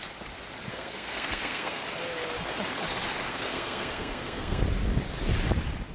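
Skis hissing and scraping over packed snow on a downhill run, the hiss swelling for a few seconds, then wind buffeting the microphone with a low rumble near the end.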